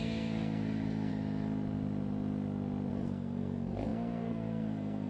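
Yamaha YS 250 Fazer's single-cylinder four-stroke engine running steadily under way, with wind noise on the camera microphone. The engine note shifts briefly about four seconds in.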